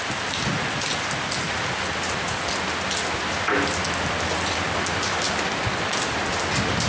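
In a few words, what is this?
rain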